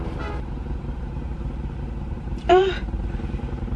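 A car engine idling steadily, heard from inside the cabin, with a short vocal sound from the driver a little under three seconds in.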